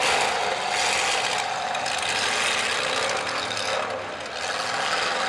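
Several demolition derby cars' engines running and revving together as the cars shove each other in the dirt, a loud rough rasping din with a pitch that wavers.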